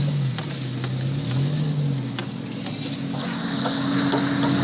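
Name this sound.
car engine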